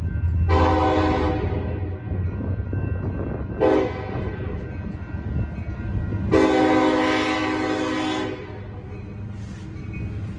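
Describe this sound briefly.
Freight train's diesel locomotives sounding the horn for a grade crossing as they approach and pass.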